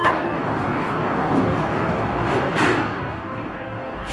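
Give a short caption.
Paris Métro Line 1 train and platform screen doors at departure.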